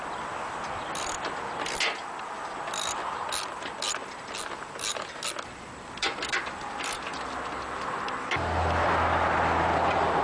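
Half-inch ratchet clicking in irregular strokes as the seat-pan bolts are turned. About three quarters of the way in, a steady low hum starts abruptly and runs on.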